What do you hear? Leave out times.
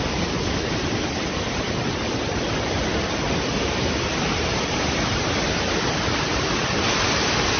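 Steady rushing roar of a large waterfall pouring over the cliff beneath the bridge, mixed with wind on the microphone.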